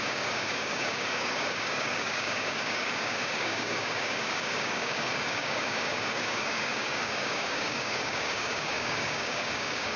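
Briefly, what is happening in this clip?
Heavy rain pouring down in a steady, loud hiss.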